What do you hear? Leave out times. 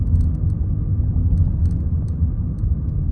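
Inside a Ford car on the move: a steady low rumble of engine and road noise heard from the cabin.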